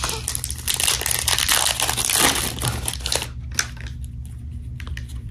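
Trading-card pack wrapper crinkling as it is torn open and the cards are pulled out, for about three and a half seconds. After that come only a few faint ticks of cards being handled.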